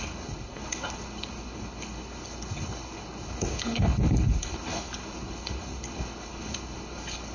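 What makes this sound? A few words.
cutlery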